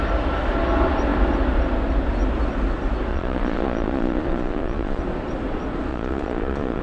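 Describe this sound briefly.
Boeing 777-300ER's GE90 jet engines at takeoff thrust: a deep rumble that slowly fades as the airliner climbs away.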